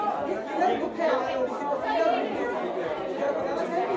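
Several voices talking at once, softer than the on-mic speech either side: off-mic chatter and questions from the press in a large room.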